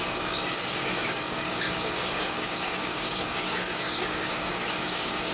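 Steady hiss of room tone with a faint hum and a few soft ticks.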